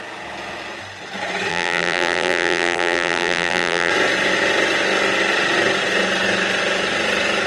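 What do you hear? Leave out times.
Electric jigsaw running and cutting through a wooden board.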